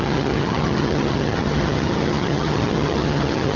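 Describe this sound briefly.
Steady rush of high floodwater churning through whitewater, a constant even roar with no letup.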